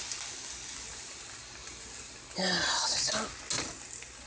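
Fried rice sizzling quietly in a wok as it is stirred with a utensil, with a sharp clink of the utensil against the wok a little before the end. A short murmur of a person's voice just past the middle is the loudest sound.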